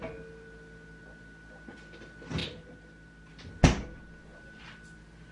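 A faint steady whine of unknown origin, which is not the refrigerator, with a lower tone under it that stops about two-thirds of the way through. Over it come a few knocks, the loudest a sharp thump about three and a half seconds in.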